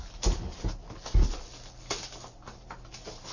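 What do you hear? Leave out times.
Cardboard trading-card boxes being handled as a sealed hobby box is opened and its mini boxes lifted out: scraping, rustling and sliding, with several sharp knocks of cardboard set down on the desk.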